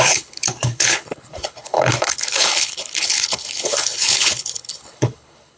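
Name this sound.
card box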